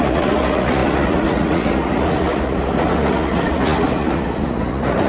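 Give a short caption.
New York City subway train running along the track: a continuous, steady noise of wheels on rail.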